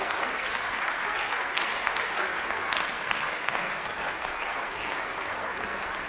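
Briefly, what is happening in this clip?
Audience applauding in a concert hall.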